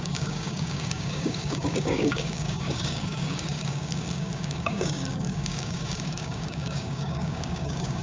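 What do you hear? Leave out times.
Beaten egg sizzling in a rectangular tamagoyaki pan as it is rolled up with chopsticks, with scattered light clicks of the chopsticks against the pan over a steady low hum.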